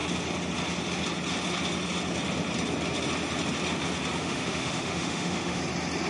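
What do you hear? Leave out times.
Trailer-mounted wood chipper running steadily at working speed while it chips branches and blows the chips into a truck body, a constant engine note under an even rushing noise.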